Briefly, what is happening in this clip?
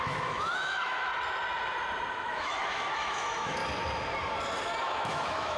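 Volleyball being hit several times during a rally, sharp slaps ringing in a large gym hall.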